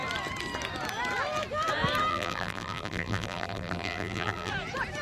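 Many voices of players and spectators calling and cheering across an open soccer field, overlapping, with no words close enough to make out, just after a goal.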